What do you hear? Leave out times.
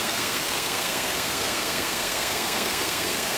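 Hammer nailing boards on a small wooden plank roof.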